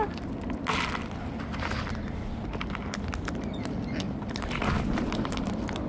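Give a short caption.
Cockatoos and lorikeets pecking and cracking seeds on a plastic lid: scattered sharp clicks and cracks.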